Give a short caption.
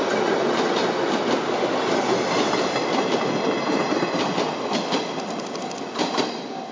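JR West 201 series thyristor-chopper electric train running past, its wheels clacking over the rail joints, while a Japanese level-crossing warning bell rings.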